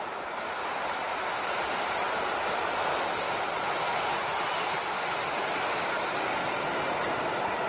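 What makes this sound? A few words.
steam locomotive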